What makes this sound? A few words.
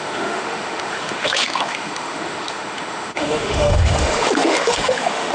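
stream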